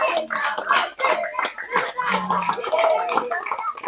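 A group of people clapping their hands, with several voices over the claps.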